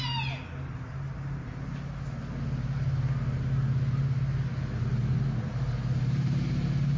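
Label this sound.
rooster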